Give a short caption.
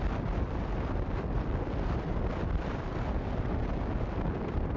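Steady wind rumble buffeting the microphone of a camera on a moving motorcycle at road speed, a continuous low roar.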